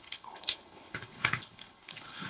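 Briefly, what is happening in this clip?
Plastic parts of a Transformers Sentinel Prime toy figure clicking and knocking as they are handled and moved into place: a few sharp clicks spaced unevenly.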